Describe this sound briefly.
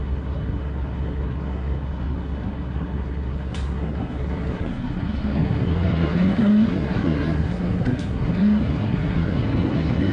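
Mitsubishi Fuso Aerostar city bus's diesel engine idling steadily, heard from inside the bus.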